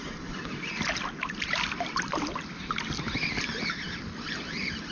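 Water splashing and sloshing in a cluster of irregular splashes from about one to three and a half seconds in, over a steady background hiss.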